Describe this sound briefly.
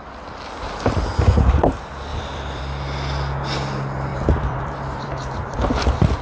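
Knife work and handling on an elk carcass.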